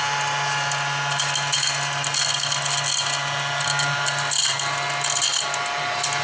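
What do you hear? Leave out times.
Crumby battery-powered ladybug mini vacuum running with a steady whir that sounds like a hair dryer as it is pushed over a wooden table.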